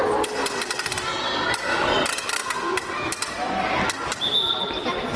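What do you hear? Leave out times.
Girls' handball game in a sports hall: children's voices shouting and calling across the court, with the thuds of the ball bouncing and striking, echoing in the hall.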